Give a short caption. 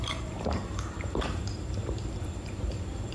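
A person drinking from a glass of iced cola.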